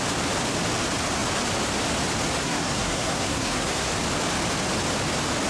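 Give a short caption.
Victoria Falls: a massive curtain of water plunging over the gorge wall, heard as a loud, steady, unbroken rush of falling water.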